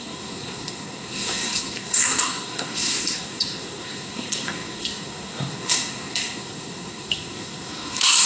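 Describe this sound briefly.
Crab leg shells cracking and snapping as they are broken apart by hand: scattered sharp cracks.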